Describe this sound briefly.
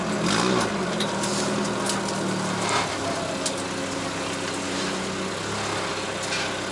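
Car engine running at low speed.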